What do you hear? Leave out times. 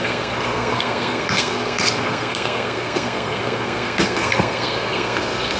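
Metal fork clinking and scraping against a ceramic plate as noodles are twirled: a handful of short, sharp clicks, irregularly spaced.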